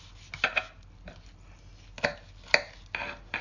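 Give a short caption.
Large kitchen knife sawing through a grilled French tacos.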